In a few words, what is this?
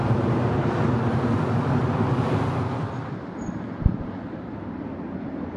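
jet engine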